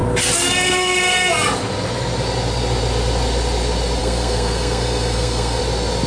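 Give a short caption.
Metro-North M7 electric railcar running, heard inside its small restroom: a steady low rumble with a constant hum.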